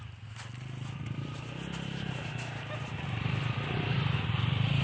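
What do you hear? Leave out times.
Two single-cylinder sport motorcycles, a Pulsar N160 and a Yamaha R15 V3, revving hard as they churn through deep sand, their engine notes rising and falling.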